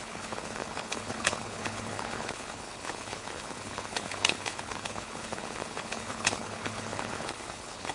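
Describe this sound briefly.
Steady rain falling on a tent roof.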